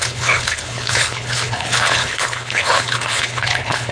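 Several puppies crunching and chewing dry kibble from a metal pan, a quick irregular patter of crunches and clicks. A steady low hum runs underneath.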